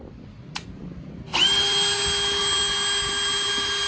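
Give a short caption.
AEG 18V brushless cordless drill running free with an empty chuck: a steady, high motor whine at one constant speed. The trigger is let go several times.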